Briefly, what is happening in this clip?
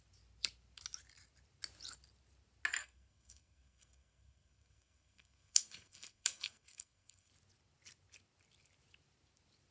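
Hands working clear pink glitter slime, giving irregular sharp sticky clicks and pops with quiet gaps between them.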